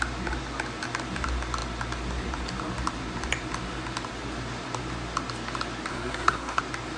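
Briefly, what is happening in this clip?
Spoon scraping and tapping inside a small cup of cheese sauce, giving a run of irregular small clicks over a low steady hum.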